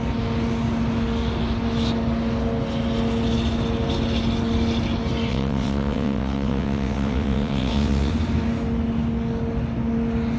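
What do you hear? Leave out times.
Steady engine-like hum.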